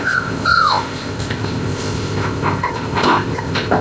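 Young dachshund puppy whimpering: two short, high whines in the first second, the second dropping in pitch at its end, followed by a few fainter short noises near the end.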